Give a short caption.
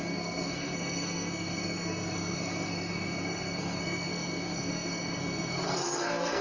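Mechmate CNC router spindle milling S355MC steel plate with an endmill, the cut making a loud dense grinding noise.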